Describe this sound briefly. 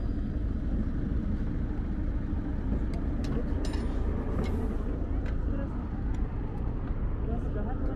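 Steady low rumble of vehicle engines by the road.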